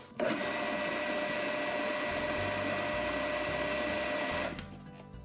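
Countertop food processor motor running steadily with a constant whine as it blends hummus. It starts about half a second in and runs down and stops near the end.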